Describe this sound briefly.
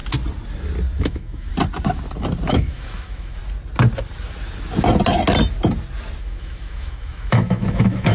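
Cookware being handled and taken from a storage shelf.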